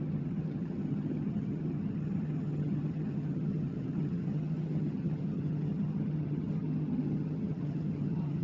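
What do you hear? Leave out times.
Steady drone of the Lockheed L-1049 Super Constellation's four Wright R-3350 radial piston engines and propellers in cruise, heard from inside the cabin as a loud, even hum.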